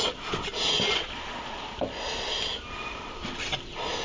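A cleaver slicing braised beef on a thick wooden chopping block: a handful of sharp, irregularly spaced knocks of the blade on the wood, with short scraping sounds between them.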